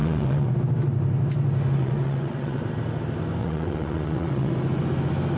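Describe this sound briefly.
Semi-truck's diesel engine and road noise heard from inside the cab while driving: a steady drone that grows somewhat louder as the truck gets under way.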